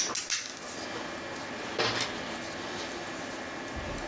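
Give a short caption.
Small metal objects, the padlock's key and lock picks, clinking and clattering against a wooden tabletop as they are set down and picked up.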